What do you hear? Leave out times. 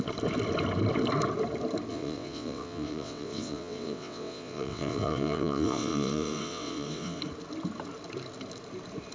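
Scuba diver's breathing heard underwater.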